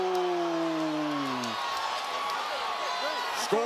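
A ringside commentator's long, drawn-out "oh" that slides down in pitch and fades out under two seconds in, over the steady noise of an arena crowd.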